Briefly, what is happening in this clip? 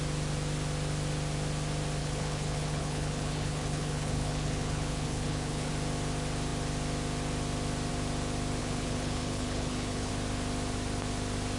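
Steady hum made of several fixed tones, over an even hiss, with nothing else heard: the noise floor of a silent film's transfer.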